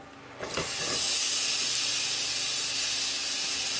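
Chopped onion dropped into hot oil in a stainless steel frying pan: a few soft knocks about three-quarters of a second in, then a steady sizzle as the onion starts to fry.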